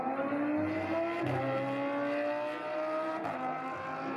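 A Lamborghini and a Ford Mustang accelerating hard in a drag race. The engine note climbs steadily and drops sharply at upshifts about one and a half seconds and three and a half seconds in.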